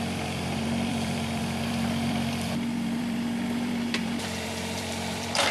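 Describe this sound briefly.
A compact excavator's diesel engine running under load.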